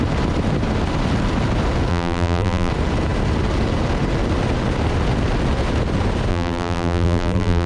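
Loud, steady rush of wind and engine noise as heard from an aircraft in flight, even and unbroken throughout.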